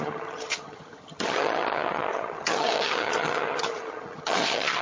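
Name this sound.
rifle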